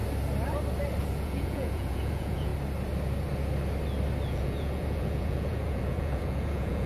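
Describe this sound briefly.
Standing stainless-steel passenger train with a steady low hum, and a long hiss of compressed air being let out of the brake system.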